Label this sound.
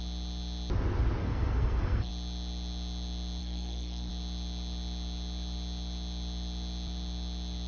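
electrical hum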